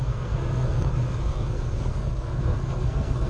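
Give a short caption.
Onewheel electric board's hub motor whining, its pitch drifting up and down with speed, over a steady low rumble of the tyre rolling on grass and wind on the board-mounted microphone.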